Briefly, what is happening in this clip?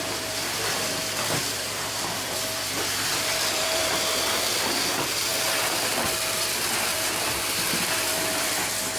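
Vacuum cleaner running steadily with a constant motor whine. Scattered clicks and crackles come from debris rattling up the nozzle.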